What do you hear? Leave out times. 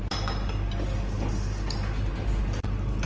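Metal spoons clinking and scraping in stainless steel bowls: a handful of light, separate clicks over a steady low hum.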